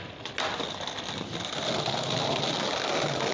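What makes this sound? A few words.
skateboard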